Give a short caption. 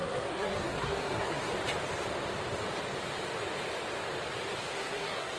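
Small surf breaking and washing up a sandy beach.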